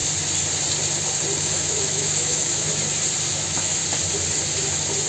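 Steady background hiss with a low hum underneath and no distinct events.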